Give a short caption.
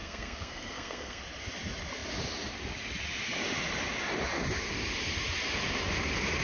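Waves breaking and washing on a shingle beach, with wind buffeting the microphone.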